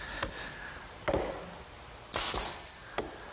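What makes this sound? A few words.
nail gun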